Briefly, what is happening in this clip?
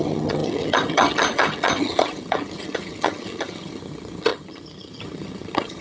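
Sharp metallic clicks and light scraping as the reaming cutter on the shaft is worked by hand through a bronze bearing.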